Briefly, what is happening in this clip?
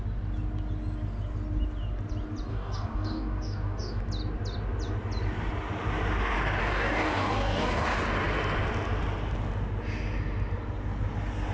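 Cars passing on the road one after another, three passes spread over the stretch, the first the loudest, each swelling and fading away.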